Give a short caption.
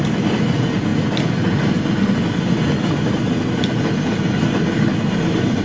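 Water boiling in a steel idli steamer pot, a steady low rumble, with a few light ticks as banana-leaf parcels are set on the steel idli plates.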